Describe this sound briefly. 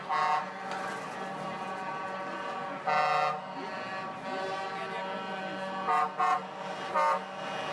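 Truck horns honking in about a dozen short blasts, several in quick pairs, over the steady running of the passing lorries' engines.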